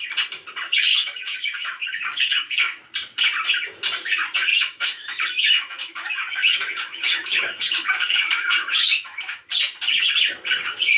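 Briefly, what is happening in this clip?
A small flock of pet budgerigars chirping and chattering together in a cage: a dense, unbroken stream of quick, overlapping chirps and calls.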